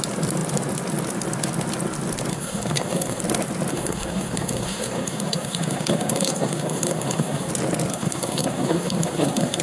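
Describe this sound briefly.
Fireplace fire crackling, with frequent small pops and a few louder snaps over a steady low rush of flame.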